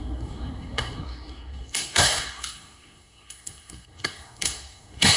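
A low rumble, then a series of sharp clicks and knocks at uneven intervals, the loudest about two and five seconds in.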